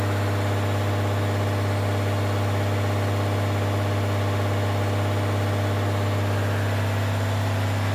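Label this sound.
diesel engine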